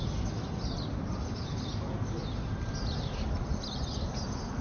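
Birds chirping repeatedly, short high calls that slide downward in pitch, several a second, over a steady low rumble.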